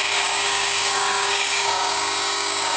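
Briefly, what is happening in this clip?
Bench-mounted motor spinning a green abrasive wheel with a hatchet blade pressed against it, grinding off the surface: a steady motor whine with a grinding hiss.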